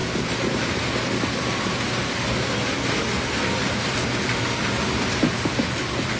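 Dense fireworks barrage: a continuous low rumble of many overlapping bursts with crackling, without distinct separate bangs.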